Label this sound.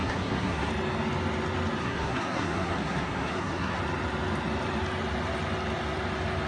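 motor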